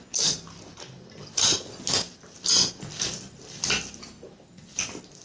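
Close-up mouth sounds of a person eating rice and chicken curry by hand: a string of short, wet chewing and smacking clicks at an irregular pace.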